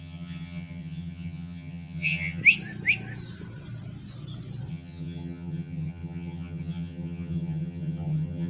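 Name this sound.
lovebird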